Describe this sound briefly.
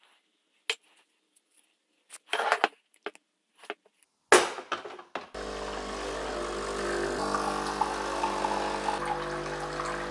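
A few clacks as a cup is set on an espresso machine's metal drip tray.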